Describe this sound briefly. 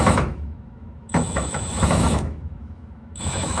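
Milwaukee cordless drill turning a step drill bit that enlarges a hole in thin aluminium fuselage skin. It runs in five bursts with short pauses, a high motor whine over a fast rattle of the bit cutting the metal.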